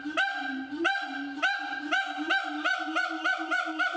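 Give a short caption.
A siamang pair's loud calls, with throat sacs inflated: a low steady tone under rising whoops.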